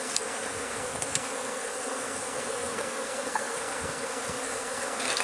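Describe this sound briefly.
Honeybee colony buzzing in an opened hive: a steady, dense hum from a crowded box of bees.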